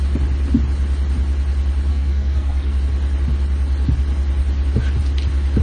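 A low, steady hum that throbs in an even pulse, with a few faint soft ticks over it.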